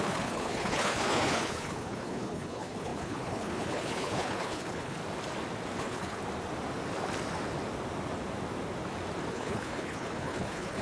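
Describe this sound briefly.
Gentle waves washing onto a sandy beach. The wash is steady.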